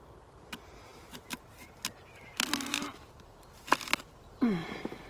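Knife cutting an apple in half on a wooden cutting board: scattered light clicks and knocks of the blade, with a short crunchy burst about two and a half seconds in as it goes through the fruit.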